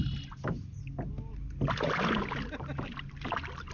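Splashing and knocking close by a kayak as a hooked largemouth bass is brought alongside, loudest about two seconds in, over a steady low hum.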